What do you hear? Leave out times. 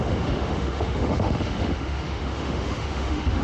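Train rolling by with a steady low rumble and irregular knocks from wheels and cars.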